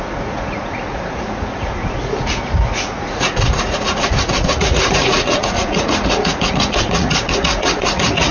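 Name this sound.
rubbing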